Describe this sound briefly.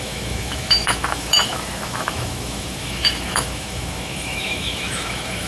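Light metallic clinks of steel gearbox parts knocking together as they are handled.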